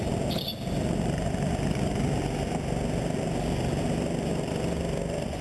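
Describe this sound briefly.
Racing kart's engine heard on board, running hard, its pitch rising and falling as the kart accelerates and lifts through the corners of an indoor track.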